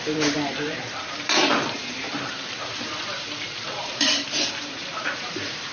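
Taro leaves and sautéed aromatics sizzling in a hot pan as they are stirred, the utensil scraping and knocking against the pan several times over a steady frying hiss.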